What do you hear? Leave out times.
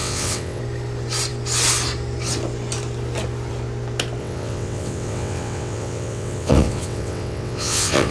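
Dark suit trousers being handled and smoothed on a pressing table: cloth rubbing and a few short rustling hisses.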